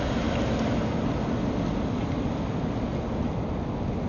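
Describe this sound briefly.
Steady outdoor traffic rumble with wind noise on the microphone, with no single distinct event.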